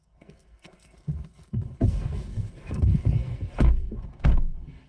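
Rustling and bumping inside a car as a man settles into the driver's seat, with two sharp knocks or clicks less than a second apart near the end.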